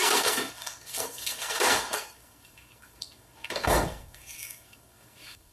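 A freezer being opened and shut, with rustling and clattering at the start, then two sharp knocks about two seconds apart. The second knock, about three and a half seconds in, is the loudest.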